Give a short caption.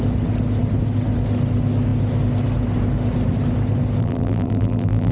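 Motorboat engine running steadily under way, over the rush of water from the wake.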